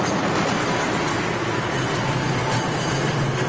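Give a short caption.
Kominato Railway torokko train, hauled by a steam-style diesel locomotive, passing close by and moving away.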